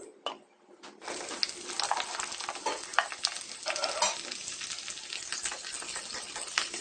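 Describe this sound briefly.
Green chillies and coriander leaves frying in hot oil in a non-stick wok, a steady sizzle with the clicks of stirring.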